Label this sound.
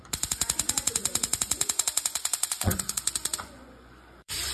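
gas stove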